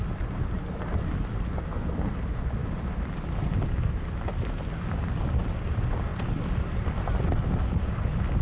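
Vehicle driving on a dirt road: a steady low rumble of tyres on the gravel and wind buffeting the microphone, with scattered small ticks.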